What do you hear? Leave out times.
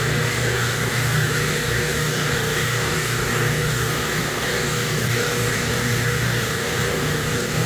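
Electric rotary floor machine running steadily as its brush scrubs shampoo into a wet area rug: a constant motor hum with the scrub of the brush on the wet pile and a few small clicks.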